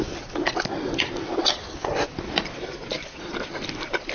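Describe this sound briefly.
Close-miked eating: crunchy bites and chewing, many short crackles in a row.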